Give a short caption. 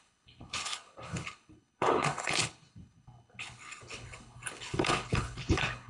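Irregular rustling, scraping and light knocks as mesh zip pouches are handled and pushed into a nylon backpack, with small metal clinks from zipper pulls.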